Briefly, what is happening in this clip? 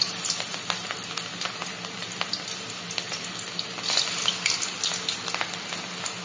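Batter-coated cabbage pieces deep-frying in hot oil in an aluminium pot, sizzling and crackling.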